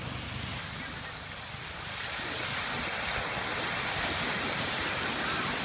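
Surf washing on the shore, with wind rumbling on the microphone; the wash swells about two seconds in and eases near the end.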